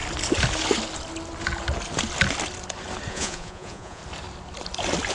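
Running stream water with scattered short splashes and knocks while a hooked steelhead is being fought.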